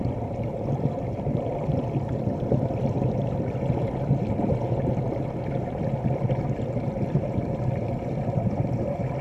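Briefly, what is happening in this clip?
Churning pool water heard muffled from underwater.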